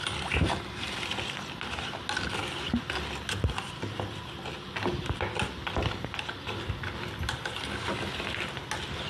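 A metal spoon stirring and scraping chunks of jaggery in water in a stainless steel pan, with irregular clinks of the spoon against the pan and the swish of the liquid.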